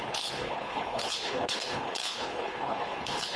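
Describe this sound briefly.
Short, irregular bursts of MIG welding crackle as a sheet-steel floor panel is tack-welded in place, with sharp clicks and knocks between them over a steady hum.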